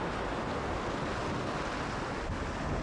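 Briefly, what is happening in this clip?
Surf washing in over a rocky reef shoreline in slow surges, two bigger swells rising and ebbing, with wind rumbling on the microphone.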